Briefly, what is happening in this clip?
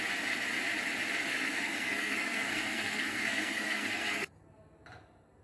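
Electric kitchen mixer grinder running steadily, grinding onions to a paste.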